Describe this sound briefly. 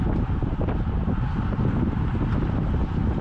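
Heavy wind buffeting on a bicycle-mounted camera's microphone, a steady low rumble from riding at about 55 km/h in a racing pack.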